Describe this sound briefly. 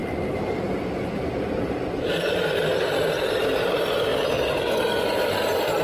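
Radio-controlled model truck running, its motor whining and shifting in pitch.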